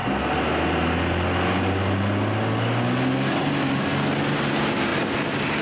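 Turbocharged Cummins diesel truck engine pulling under acceleration, heard from inside the cab, with a turbo whistle that rises in pitch about three seconds in and then holds high.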